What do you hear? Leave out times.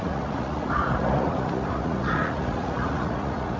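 Short, harsh animal calls.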